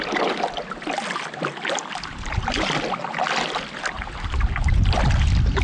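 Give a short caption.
Canoe paddling: the paddle blade dipping and pulling through the water with irregular splashes and drips, a few sharp knocks, and low wind rumble on the microphone at times.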